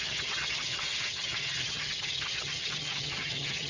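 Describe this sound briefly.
Chicken drumsticks frying in hot oil in an aluminium wok: a steady, even sizzle, with a few light taps of metal tongs against the pan.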